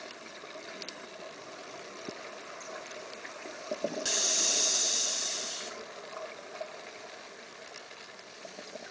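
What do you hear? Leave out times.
A scuba diver breathing through a regulator underwater.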